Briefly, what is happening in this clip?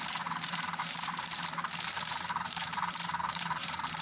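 A cicada buzzing and flapping its wings as it spins on its side on concrete.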